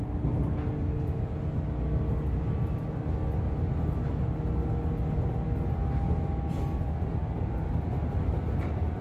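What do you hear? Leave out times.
Running sound of a JR Kyushu 415 series 500 subseries electric multiple unit heard from inside a motor car.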